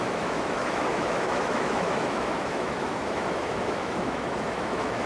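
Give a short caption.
Steady rushing of sea surf and water.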